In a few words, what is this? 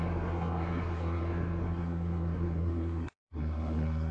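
boat engine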